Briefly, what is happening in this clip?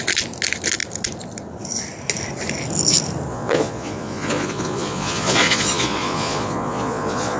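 Dishes and utensils being handled: light scrapes and clinks.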